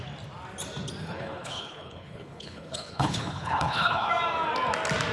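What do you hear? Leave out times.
Indistinct voices of players calling out in a large, echoing gym, with sharp knocks of a volleyball being hit and bouncing on the hardwood floor.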